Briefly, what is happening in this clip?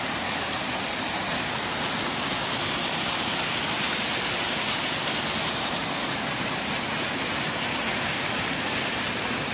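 Steady rush of running water from a mountain stream and waterfall, an even hiss-like noise with no break.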